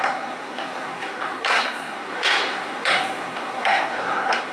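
Gas stove control knobs being turned, giving about five sharp clicks spaced under a second apart.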